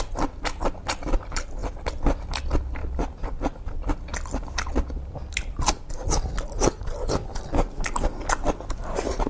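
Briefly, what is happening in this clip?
Fingers mixing khichdi and mutton curry on a plate with many small clicks and squishes.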